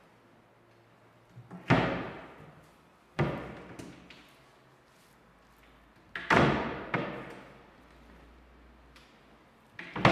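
Cabinet doors of a TV unit being shut, four thumps a few seconds apart, each dying away over about a second.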